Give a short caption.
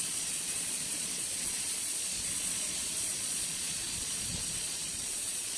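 High-speed air-turbine dental handpiece running with its water spray, a steady high-pitched hiss as the bur cuts a model incisor for a crown preparation.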